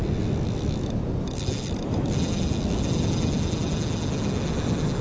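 Steady wind rumble on the microphone over surf washing up the beach, with a high hiss that drops out briefly twice.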